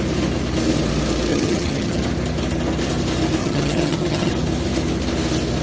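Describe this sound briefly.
Jansen GTS-1500E wood chipper running steadily under load while eucalyptus branches are fed in.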